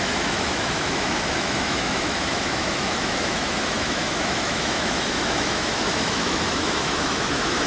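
Waterfall's steady, even rushing noise.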